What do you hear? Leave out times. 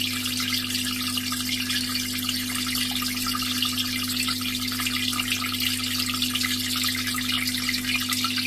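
Steady bubbling and trickling of water in a red-eared slider turtle's aquarium tank, over a low, even hum from the tank's pump.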